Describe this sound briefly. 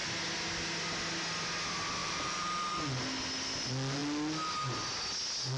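Nissan G35's 3.5-litre V6 making a full-throttle pull on a chassis dyno.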